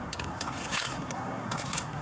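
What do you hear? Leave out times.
Metal tongs clinking and scraping as they shift ashed-over charcoal briquettes on a perforated metal pan: a string of sharp clicks and scrapes, irregularly spaced.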